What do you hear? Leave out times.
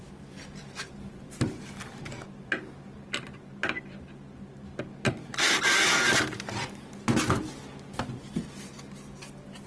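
Cordless drill running in three short bursts.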